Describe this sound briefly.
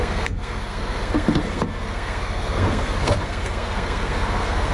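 Semi-truck's diesel engine idling steadily, with a few sharp metal clanks from the air-line couplings and their mounts as they are handled.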